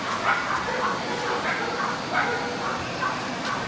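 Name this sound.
dog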